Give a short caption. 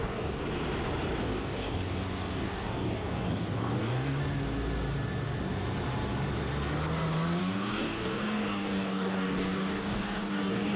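1979 Scorpion Whip TKX snowmobile's two-stroke engine running under way, over a steady rush of track and wind noise.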